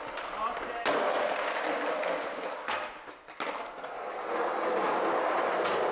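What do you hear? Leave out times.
Skateboard wheels rolling on rough asphalt, broken by several sharp tail snaps and landing impacts of street skating tricks.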